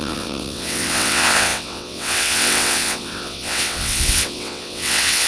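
About four breathy, hissing huffs of air in and out through the mouth, each under a second, as a mouthful of hot grilled banana is cooled while eating. A couple of dull low bumps come near the end.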